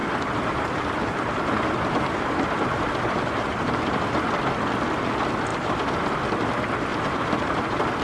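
Steady rain falling: an even hiss with faint, scattered drop ticks.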